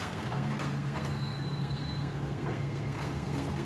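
Canon imageRUNNER 2535 photocopier running a copy job: a steady motor hum sets in about half a second in, with a few sharp clicks and ticks from the paper feed.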